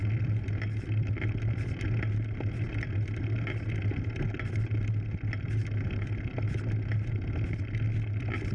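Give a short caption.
Road bike climbing a dirt road, heard through a camera mounted on the bike: a steady low rumble of the tyres and frame over the unpaved surface, with frequent small irregular rattles and clicks.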